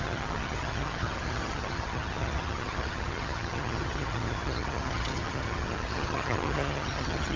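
Shallow river water running steadily over rocks in a riffle, with a low, uneven rumble of wind on the microphone.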